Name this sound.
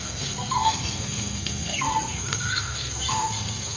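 bird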